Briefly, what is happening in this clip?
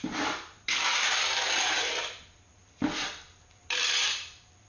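A hand tool scraped in about six strokes across a small cut piece of porcelain tile.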